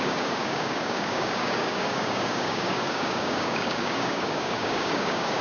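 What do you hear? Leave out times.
Mountain river flowing: a steady, even rush of water with no breaks or changes.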